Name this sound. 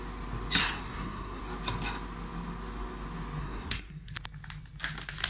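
spoon on pan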